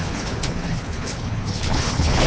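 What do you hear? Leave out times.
Route bus's diesel engine running with road noise, heard from inside the moving bus, the engine note shifting up and down.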